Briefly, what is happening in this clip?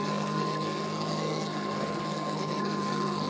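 Inside a Class 185 diesel multiple unit on the move: the steady drone of its Cummins QSK19 diesel engine and drivetrain with a high whine over the rumble of the wheels.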